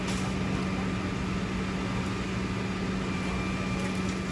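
Flatbed tow truck's engine running with a steady low hum that stops near the end.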